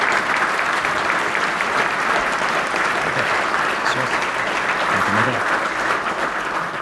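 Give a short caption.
Hall audience applauding steadily.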